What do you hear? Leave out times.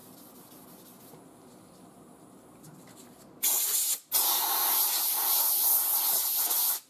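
Hand dry-sanding of a paint run with an 800-grit sanding block.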